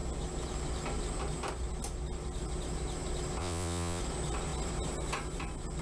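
Steady low machinery hum with a thin high whine running through it, and a few sharp clicks about two seconds in and again near the end, while liquid refrigerant is being let into the system through the manifold gauge set.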